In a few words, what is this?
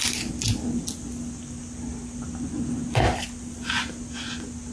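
straw wrapper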